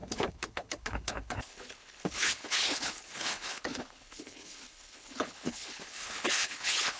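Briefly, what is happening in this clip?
Dry hay rustling and crackling as gloved hands grab it and pack it into a wooden wall cavity, in quick runs of crisp crackles.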